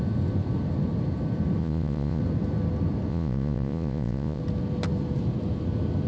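Airliner cabin noise on approach to landing: a steady, loud rumble of engines and airflow past the fuselage with a constant hum. A single click sounds about five seconds in.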